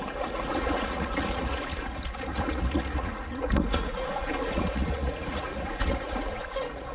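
Wind buffeting the microphone over water slapping and splashing around a small boat, with two sharper splashes or knocks about three and a half and six seconds in.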